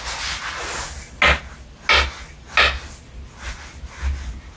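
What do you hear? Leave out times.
A grooming comb worked through a Yorkshire Terrier's coat to get out tangles and small mats: a soft rustle.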